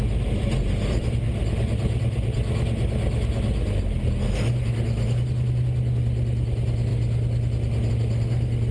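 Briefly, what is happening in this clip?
1st Gen Cummins diesel with a P-pump running at low engine speed, heard from inside the truck's cab.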